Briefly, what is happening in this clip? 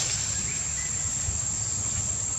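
Outdoor ambience: a steady high-pitched insect drone over a low, even rumble.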